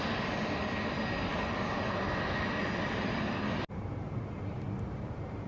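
Business-jet turbofan engines running steadily at taxi: a broad rush with a thin high whine over it. Just under four seconds in, the sound cuts out for an instant and comes back as fainter, duller jet noise without the whine.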